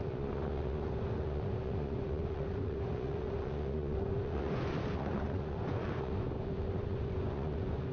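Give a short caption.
Kymco Agility 50 scooter engine, fitted with a freshly fitted 72cc big-bore kit that is being run in, cruising at a steady speed and holding one steady note, with heavy wind noise on the microphone.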